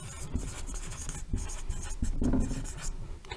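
Felt-tip marker writing on a whiteboard: a quick run of short, irregular pen strokes as a word is written out.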